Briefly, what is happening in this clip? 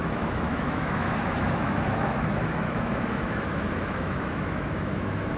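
Steady rumble of an Airbus A380's jet engines at taxi power.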